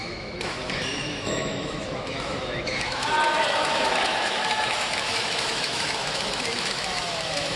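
Badminton hall sounds: racket strikes on shuttlecocks and court shoes squeaking on the court mats, mixed with players' voices. The clatter grows busier and louder about three seconds in.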